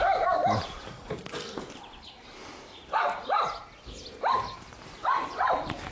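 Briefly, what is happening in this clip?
A dog barking.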